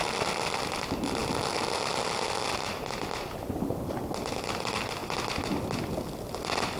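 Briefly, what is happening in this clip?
A ground firework burning on the road.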